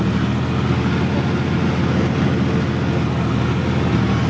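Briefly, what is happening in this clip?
Sonalika DI-50 RX tractor's diesel engine running steadily while the tractor drives, heard close up from the driver's seat.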